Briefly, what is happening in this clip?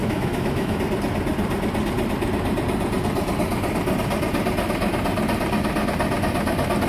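Case steam traction engine running steadily on the belt, with two blasts of its steam whistle sounding several tones at once.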